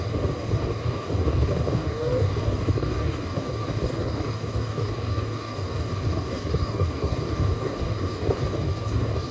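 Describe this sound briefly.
Workshop machinery running steadily.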